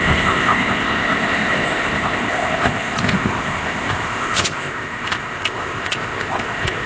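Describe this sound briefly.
A Class 350 Desiro electric multiple unit approaching along the line.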